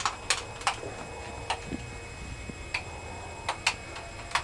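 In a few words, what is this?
ticks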